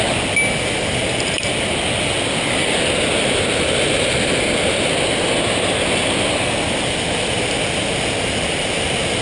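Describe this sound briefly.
Steady rushing outdoor noise.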